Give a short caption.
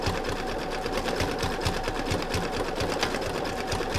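Sewing machine running steadily, stitching coils of fabric-covered rope together as the side of a rope bowl is built up, with a fast even needle rhythm over a constant motor hum.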